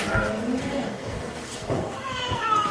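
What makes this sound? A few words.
voice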